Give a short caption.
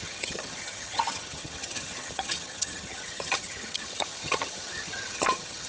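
Newly lit campfire of dry split kindling catching.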